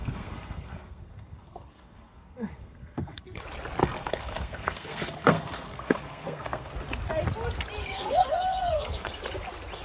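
Fast, swollen river water rushing with paddle splashes, quieter at first and then busier with splashing after a sudden change about three and a half seconds in. Near the end a short voice call rises and falls in pitch.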